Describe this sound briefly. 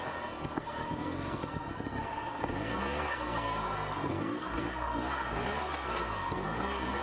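Trials motorcycle engine under a rider working a rocky section at low speed, the throttle blipped so the revs rise and fall again and again.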